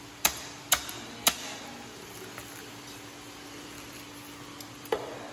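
A knife knocking against a wooden chopping block while cutting up a fish: three sharp knocks in quick succession about half a second in, then one more near the end, over a steady background hum.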